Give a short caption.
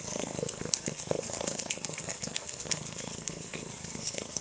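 Kitten purring steadily while eating wet canned cat food, with many small wet clicks of chewing and licking over the purr.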